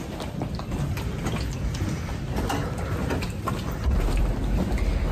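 Footsteps on a hard floor, a sharp click roughly every two-thirds of a second. About four seconds in there is a low thump, followed by a steady low rumble.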